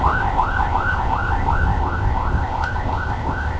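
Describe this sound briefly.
Emergency siren in a fast yelp.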